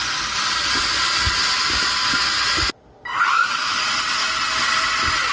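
The four DC gear motors of a Freenove Arduino 4WD robot car running as it drives, a steady high whine. It cuts off abruptly about two and a half seconds in, then rises again as the motors spin back up.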